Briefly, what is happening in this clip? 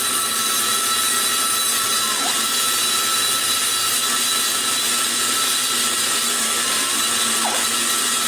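Die grinder with a ball-shaped carbide burr cutting into the aluminium exhaust port of a big-block Chevy cylinder head, running at a steady high-speed whine. A few short blips come first.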